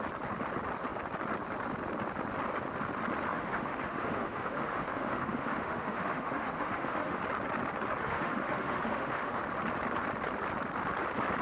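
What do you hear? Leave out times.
Steady rush of wind and road noise inside a moving vehicle, heard at an open side window, swelling slightly now and then.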